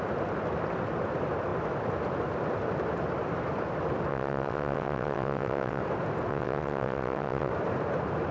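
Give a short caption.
Gentle rain falling on a window: a steady, dull rushing with no separate drop taps standing out.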